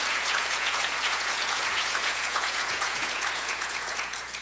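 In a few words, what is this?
applause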